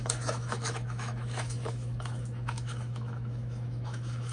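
Cardboard and plastic doll packaging being handled: scattered light clicks, scrapes and rustles as a doll is worked out of its box, over a steady low hum.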